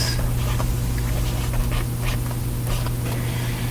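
Stylus scratching faintly on a tablet screen in short pen strokes while handwriting, over a steady low hum.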